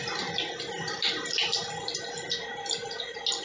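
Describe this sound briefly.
Pizza dough base frying in olive oil in a pan, sizzling with irregular crackles and pops of spitting oil.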